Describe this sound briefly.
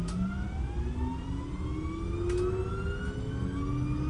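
Electric train's traction motors whining down in pitch as it comes to a stop.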